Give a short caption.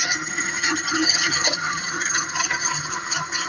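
Electric blender blending frozen strawberries with water into juice.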